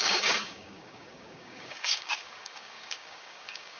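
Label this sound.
wood pieces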